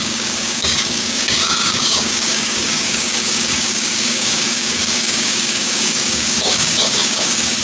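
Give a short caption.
Chopped cabbage, onion and scallions sizzling in a hot steel wok, with a metal spatula scraping and clicking irregularly against the wok as the vegetables are stir-fried.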